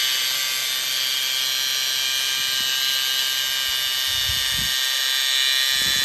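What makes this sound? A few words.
robot vacuum motor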